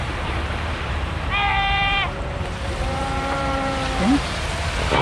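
Cape fur seal pup bleating, a lamb-like cry: one loud call about one and a half seconds in, fainter held calls after it, and another loud call starting near the end, over a steady rumble of wind and surf.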